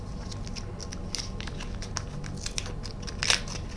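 A wrapped chocolate candy being unwrapped by hand: the wrapper crinkling and crackling in quick, irregular crackles, loudest about three and a half seconds in.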